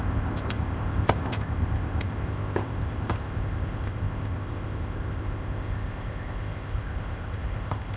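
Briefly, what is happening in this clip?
Tennis balls struck by racquets.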